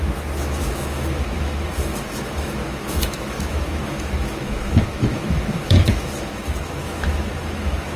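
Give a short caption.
Scissors trimming the edge of a paper-covered clear plastic bag, quiet snips and handling over a steady low hum.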